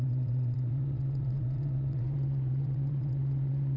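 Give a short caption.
Citroën Traction Avant 15 Six's straight-six engine running steadily under way.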